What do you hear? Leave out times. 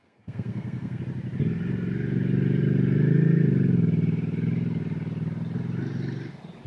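Enduro dirt bike engine running.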